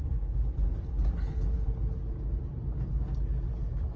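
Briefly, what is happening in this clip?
Cabin noise inside a Chevrolet Tornado cargo van on the move: a loud, steady low rumble of engine and road, with a faint steady hum and a few light knocks and rattles.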